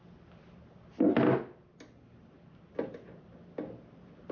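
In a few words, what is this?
workshop noises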